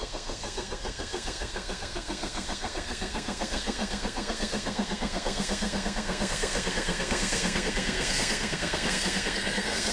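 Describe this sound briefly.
Furka Steam Railway's steam locomotive working uphill toward the listener and passing close by.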